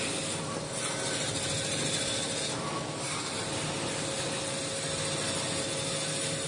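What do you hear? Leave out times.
Band-saw paper log cutter running, its blade slicing through a tissue paper log into rolls.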